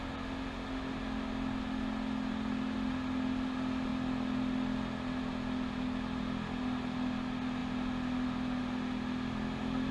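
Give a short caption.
Yamaha Cygnus 125 cc single-cylinder scooter engine running at steady cruising speed, with wind and tyre noise, in a road tunnel.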